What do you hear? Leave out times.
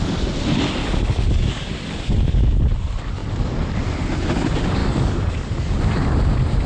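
Wind buffeting the microphone in uneven gusts, a low rumble over a steady rushing hiss.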